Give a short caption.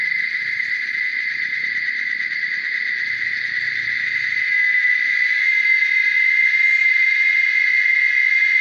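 Loud, steady drone of an insect chorus, one unbroken high buzz with no pauses.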